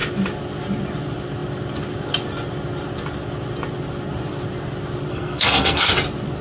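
A few faint clicks of a frying pan and spatula, then near the end a loud clatter and scrape of the metal frying pan and spatula on an electric stove's coil burner, lasting under a second.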